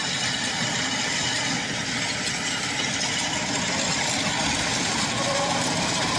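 Kubota DC-105X combine harvester's diesel engine and cutting machinery running steadily while it harvests rice, growing a little louder as the machine comes closer.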